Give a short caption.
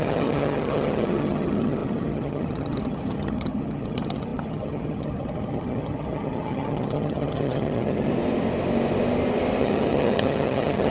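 Car engine and road noise heard from inside the cabin during a hot lap.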